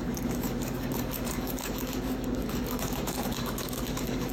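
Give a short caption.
Fillet knife cutting along a kokanee's backbone: a faint, irregular run of small clicks and crunches as the blade works over the bones.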